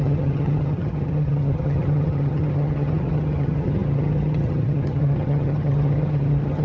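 Steady low rumble inside an Airbus A320 cockpit as the airliner rolls along the runway: engine noise and rolling noise together, easing slightly near the end.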